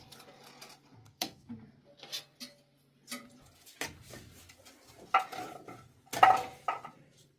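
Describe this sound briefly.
Dishes and pots being handled: scattered clinks and knocks at irregular intervals, with short ringing after some of them.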